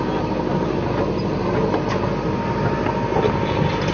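JCB 3DX backhoe loader's diesel engine running steadily as the boom lifts a loaded bucket of soil, with a few faint knocks.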